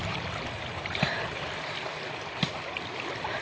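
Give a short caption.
Shallow river running over rocks, a steady babbling, with scattered small clicks and taps over it.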